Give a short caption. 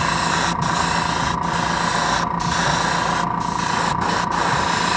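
Airbrush spraying white paint at high air pressure.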